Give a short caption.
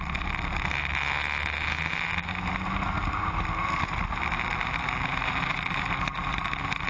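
Racing kart engines running at high revs, pitch repeatedly rising and falling as the karts accelerate and brake through the corners, with wind on the microphone.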